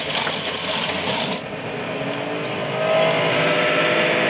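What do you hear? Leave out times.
Fresh orange juice poured and splashing into a glass jug as it fills.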